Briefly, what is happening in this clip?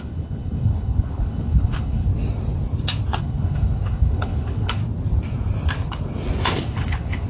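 Plastic packaging crinkling and rustling while a new tailgate handle is unwrapped and handled, with many short sharp clicks and taps.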